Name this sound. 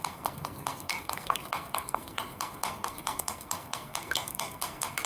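chopsticks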